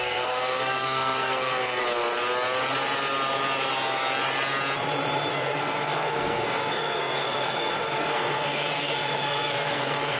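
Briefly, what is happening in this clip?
Benchtop thickness planer running with a steady high whine.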